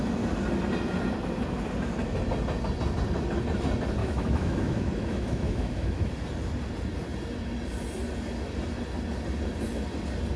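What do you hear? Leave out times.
Freight cars of a manifest train rolling past at a grade crossing.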